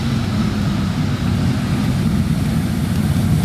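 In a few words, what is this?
car engine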